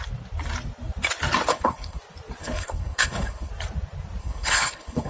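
Spoon stirring a creamy yogurt-and-mayonnaise salad in a stainless steel bowl: soft wet squelching with scattered scrapes and clicks of the spoon against the steel.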